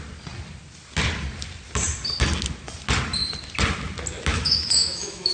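Basketball bouncing on a hardwood gym floor, about seven dribbles spaced well under a second apart, with sneakers squeaking on the floor in the last second or so.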